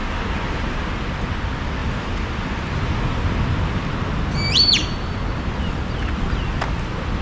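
A single short, loud bird call about four and a half seconds in: a whistled note that leaps up in pitch and drops back. It sounds over a steady hiss of rain.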